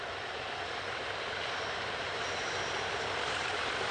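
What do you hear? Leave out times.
Diesel locomotive passing under power with a loaded passenger train, its engine noise building as it comes near. As the coaches go by, their wheels clatter in quick clicks over the rail joints.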